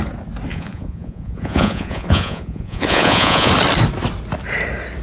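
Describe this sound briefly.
Cardboard packaging and bubble wrap being handled as parts are lifted out of a box.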